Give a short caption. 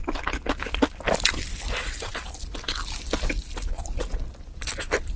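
A person biting into and chewing a crunchy, dark-red, frosty food: dense, irregular crisp crunches and crackles.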